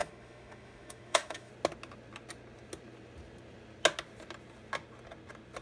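Scattered sharp plastic and metal clicks and taps as the top cover of a Stihl MS 261 C-M chainsaw is seated and its quarter-turn fasteners are turned with a small socket tool. The loudest clicks come about a second in and about three and a half seconds in, over a steady low hum.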